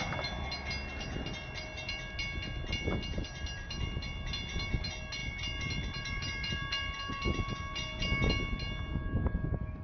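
Railroad grade-crossing warning bell ringing in rapid, even strokes over a low rumble, stopping suddenly near the end as the crossing gates rise.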